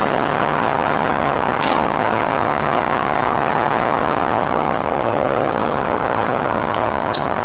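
Steady, even rushing noise with no pitch to it, starting abruptly, with a faint click about one and a half seconds in and a sharp click near the end.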